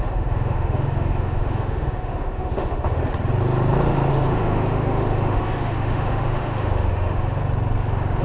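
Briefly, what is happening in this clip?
Motorcycle engine running at low riding speed, heard from the bike itself, its note stepping up and down a few times with the throttle.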